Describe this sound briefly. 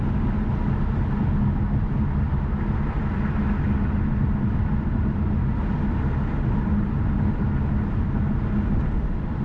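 Car driving along a road: steady low rumble of tyres and engine with a low hum.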